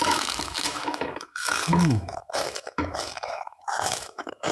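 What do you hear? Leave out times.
Close-up crunching and chewing of white fried kerupuk crackers, in irregular crisp bites.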